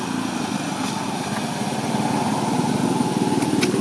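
A small engine running steadily with a rapid even pulse, growing slightly louder, with a couple of sharp clicks near the end.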